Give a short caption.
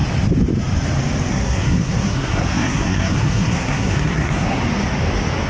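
City street traffic.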